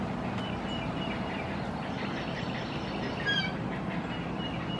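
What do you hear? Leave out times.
Birds calling.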